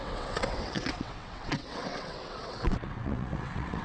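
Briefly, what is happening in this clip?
Skateboard wheels rolling over a concrete skatepark, a rumbling roll that swells and fades as the board rides the bumps and banks. It is marked by sharp clacks of the board and wheels striking the concrete, and is broken by a few abrupt cuts.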